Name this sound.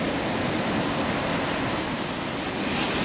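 ocean waves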